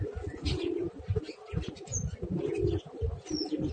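Pigeons cooing softly, with a couple of short high peeps from a newly hatched chick.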